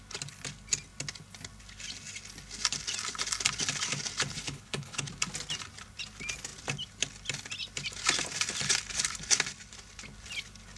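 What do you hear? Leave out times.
Quail chicks pecking and scratching in coarse grit bedding: a busy run of small clicks and rustles that comes and goes in bursts, with occasional soft chick peeps, over a steady low hum.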